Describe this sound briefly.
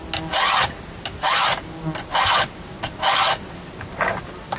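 A hand file rasping across a chainsaw chain's cutting teeth, sharpening the chain.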